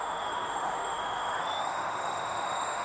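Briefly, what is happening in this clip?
Radio-controlled model airplane flying overhead: a steady high-pitched whine with a fainter tone above it, wavering slightly in pitch, over an even hiss.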